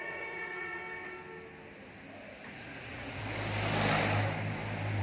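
A vehicle horn sounds once, held for about a second and a half, then a light truck's engine runs loud as the truck drives past close by, loudest about three and a half seconds in.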